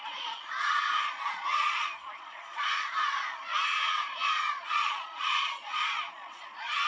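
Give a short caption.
Junior cheerleading squad shouting a competition chant in unison, the words coming in short, steady rhythmic pulses. It is played back through a laptop's speakers and sounds thin, with no low end.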